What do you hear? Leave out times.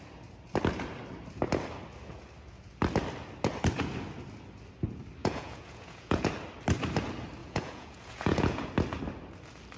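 Fireworks going off across a neighbourhood.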